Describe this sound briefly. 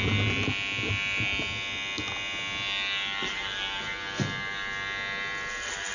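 Electric hair clipper fitted with a clipper comb attachment, buzzing steadily as it cuts short hair at the nape.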